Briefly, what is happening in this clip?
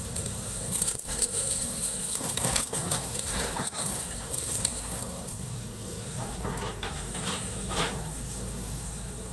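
Sumitomo SH210 excavator's diesel engine running steadily while its bucket pushes and crushes heaps of cut branches and brush, which crack and snap in bursts.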